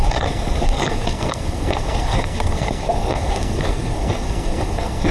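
A person chewing crispy fried bacon: irregular, sharp crunches.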